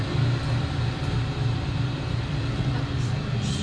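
Traction elevator car travelling between floors, heard from inside the car as a steady low hum.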